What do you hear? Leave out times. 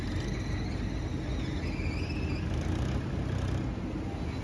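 Diesel tractor engines running steadily in a sugar mill yard, with the mill and crane machinery going.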